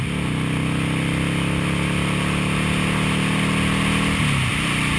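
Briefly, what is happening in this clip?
V-twin cruiser motorcycle accelerating through the gears.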